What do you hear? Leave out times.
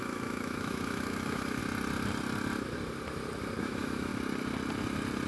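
Single-cylinder engine of a Bajaj Pulsar NS200 motorcycle running steadily while riding, over a low rumble.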